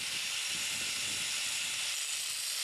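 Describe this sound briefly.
Angle grinder running at full speed with its disc grinding into a steel pipe: a loud, steady motor whine over a dense grinding hiss.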